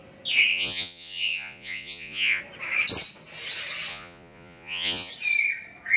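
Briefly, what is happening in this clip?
Lovebird calling: repeated short, shrill chirps.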